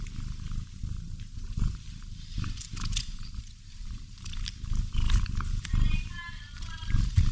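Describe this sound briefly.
Domestic cat purring close to the microphone, a low pulsing rumble that carries on steadily, with faint rustling and small clicks as it nuzzles into a plush toy.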